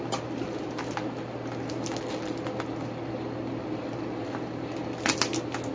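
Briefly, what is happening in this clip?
Clear plastic wrapping crinkling and crackling as it is peeled off a small perfume bottle.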